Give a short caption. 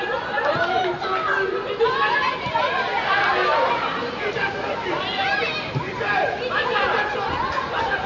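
Several people shouting and calling out over one another, continuously.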